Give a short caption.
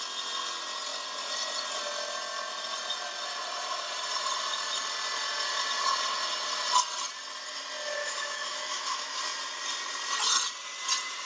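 Milwaukee M18 Fuel 2982-20 cordless metal-cutting circular saw with an 8-inch carbide blade cutting through the 1/4-inch web of a steel I-beam at full depth. The motor whines steadily under load over a harsh metal-cutting rasp.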